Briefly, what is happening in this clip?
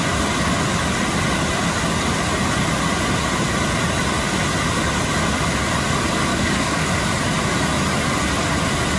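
A mountain stream rushing over a low rock cascade in a steady, loud, unbroken roar of white water, running high after heavy rain.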